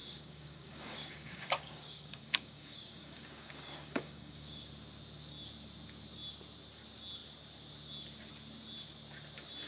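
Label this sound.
insects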